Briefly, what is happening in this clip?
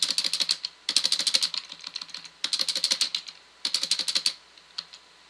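Typing on a computer keyboard in quick bursts of keystrokes.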